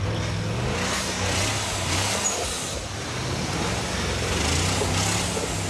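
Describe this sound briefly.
Rock bouncer race buggy engine revving hard and repeatedly, its pitch climbing and dropping as the throttle is worked, with rushes of hiss over it.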